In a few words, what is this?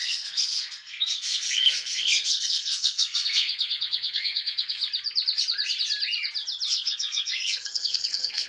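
cockatiel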